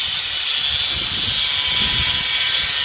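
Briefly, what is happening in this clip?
Angle grinder with a cutoff wheel cutting through half-inch steel round bar, a loud steady high whine with the grit of the cut.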